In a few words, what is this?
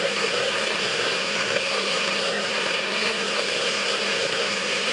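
blender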